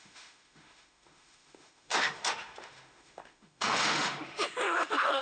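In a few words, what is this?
door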